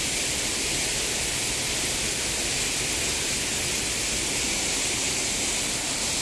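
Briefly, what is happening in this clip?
Loud, steady rush of water pouring out of a dam's open spillway gates and churning in the channel below.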